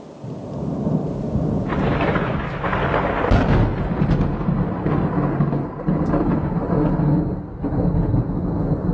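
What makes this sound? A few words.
thunder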